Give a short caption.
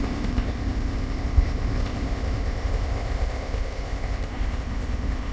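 Honda CBR250R's single-cylinder four-stroke engine through its stock exhaust, running under way. Its note steps up and down in pitch and loudness several times as the throttle opens and closes.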